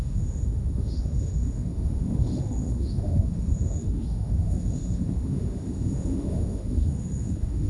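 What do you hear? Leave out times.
Outdoor wind rumbling unevenly on the microphone.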